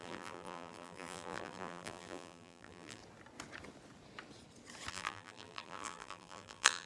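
Plastic handling noises from a Nerf foam-dart blaster as darts are pushed into it to reload: light rustling and small ticks, with one sharp click about six and a half seconds in.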